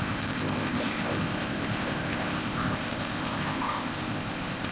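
Marinated kalbi beef sizzling steadily on a gas-fired cast-iron grill grate, with the flame hissing under it.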